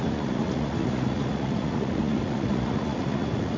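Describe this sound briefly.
A JR West 223 series electric multiple unit running, heard from inside the front cab: a steady rumble of wheels on rail and running gear.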